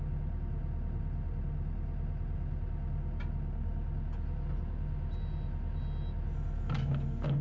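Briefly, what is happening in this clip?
Skid steer's diesel engine running steadily under load as its forks lift a dump truck box, with a faint hydraulic whine and a few brief knocks.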